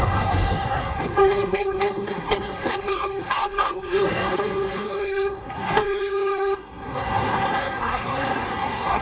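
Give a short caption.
Lorry air horns sounding again and again, in long held chords, as a line of truck tractor units drives past with engines running.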